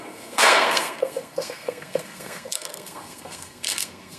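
Gunfire on a shooting range: one loud shot about half a second in, with a long fading echo, then a couple of fainter sharp reports near the end.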